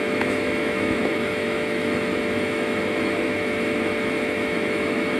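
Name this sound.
electrical hum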